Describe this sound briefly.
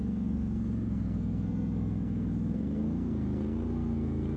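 2017 Can-Am Outlander XMR 1000 ATV's V-twin engine running under way through an aftermarket Big Gun exhaust. It holds a steady speed, drops off.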